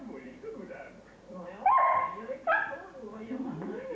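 A beagle barking twice in play, high-pitched: a longer bark about two seconds in, then a shorter one just after.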